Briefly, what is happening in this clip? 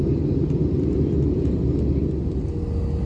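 Airbus A320 cabin noise on descent to landing: the steady low roar of the jet engines and airflow, heard from a window seat over the wing.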